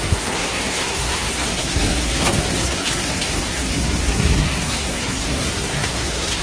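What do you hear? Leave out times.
Torrential typhoon rain pouring down steadily on ground, roofs and plants.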